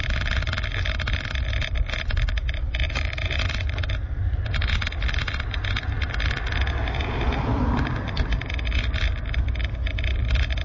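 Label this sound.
wind noise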